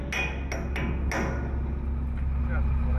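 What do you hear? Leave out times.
Hammer striking the steel pin of a truss joint to drive it home.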